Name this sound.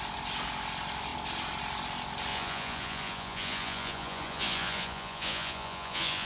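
air compressor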